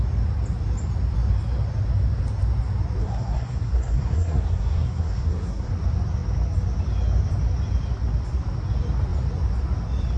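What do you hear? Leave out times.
Steady chorus of crickets and other insects over a continuous low rumble.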